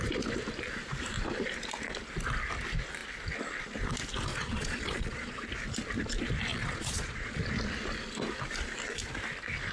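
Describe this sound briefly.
Mountain bike riding down a rough dirt trail: tyres rolling over stones and roots, with frequent sharp clatters and knocks from the bike over a steady low rumble.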